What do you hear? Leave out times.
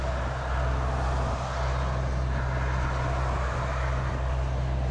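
Truck engine running steadily while driving, heard from inside the cab.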